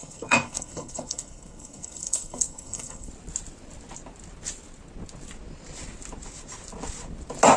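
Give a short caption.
Hands mixing and squeezing flour and wet dough in a glass mixing bowl: soft crackly, scratchy rustling.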